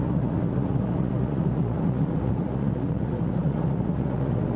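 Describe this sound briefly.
Opel Insignia OPC's turbocharged 2.8 V6 accelerating hard from a standstill to about 186 km/h, heard from inside the cabin.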